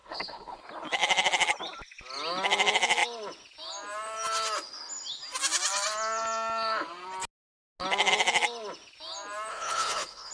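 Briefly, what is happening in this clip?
Sheep bleating.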